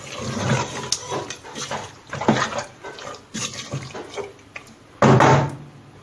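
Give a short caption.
Wooden spoon stirring beef pieces through wet spice paste in a pot.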